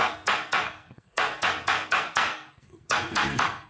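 Hammer blows on a tool held against a German silver (nickel silver) sheet, the metal working over a wooden frame: three quick bursts of sharp strikes, about four a second, each with a short metallic ring.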